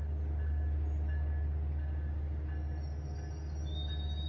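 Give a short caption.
Metrolink diesel-hauled bi-level passenger train rolling slowly through the station.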